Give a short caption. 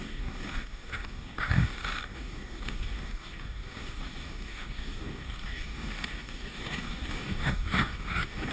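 Snowboard sliding and carving down packed snow: a steady scraping hiss from the board.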